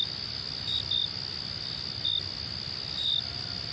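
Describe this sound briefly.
Night insects: a steady high-pitched drone.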